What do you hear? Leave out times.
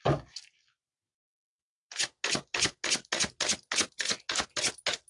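A deck of tarot cards being handled by hand: a few scattered card clicks and taps.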